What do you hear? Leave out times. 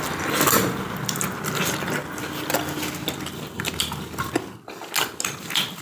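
A person eating roti and chicken curry by hand, close to the microphone: faint chewing and biting with irregular crunches and mouth clicks, a few louder crunches scattered through.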